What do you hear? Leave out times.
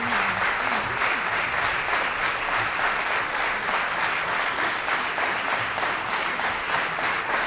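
Audience applauding: many hands clapping together in a steady, sustained ovation.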